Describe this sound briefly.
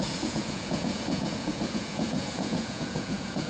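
Seoul Line 1 rheostat-control electric train passing close, its wheels clacking rapidly over the rail joints with a whine over the top.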